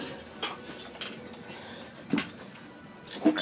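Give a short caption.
Scattered light clicks and clinks from the phone camera being handled and swung about, with a few brief muffled voice sounds.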